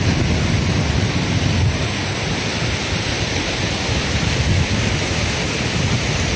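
Wind buffeting the microphone outdoors: a steady rumbling rush with a hiss over it, breaking off for an instant near the end.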